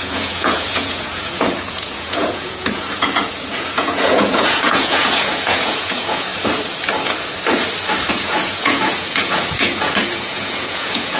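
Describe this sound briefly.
Wooden spatula scraping and knocking against a metal pot in frequent, irregular strokes while stirring a thick blended beef brain mixture, over a steady sizzle as the mixture's water cooks off.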